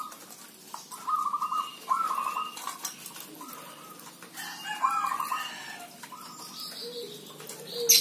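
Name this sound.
zebra dove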